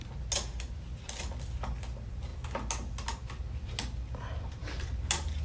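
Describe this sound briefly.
Irregular light metal clicks and taps as a steel snap ring is worked into its groove in the forward clutch drum of a CVT transmission, the ring and clutch plates clicking against the drum.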